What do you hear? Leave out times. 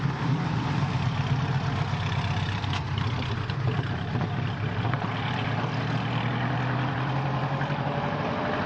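A car engine running steadily at a low, even pitch.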